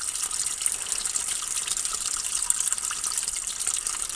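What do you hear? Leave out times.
A shallow spring-fed stream trickling over stones and mud, a steady, faint babble of running water.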